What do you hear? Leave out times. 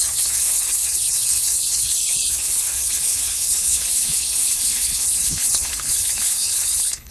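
Aerosol spray paint can spraying in long steady hisses.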